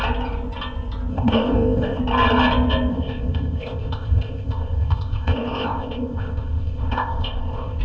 Kiaulupys, Lithuania, metallic construction on water tower
metallic constructions on abandoned water tower. 4 contact microphones